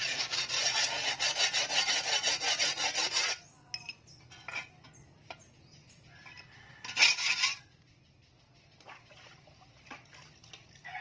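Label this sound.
sharpening stone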